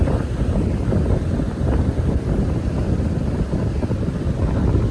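Strong wind buffeting the microphone as a steady, loud low rumble, over the wash of ocean surf.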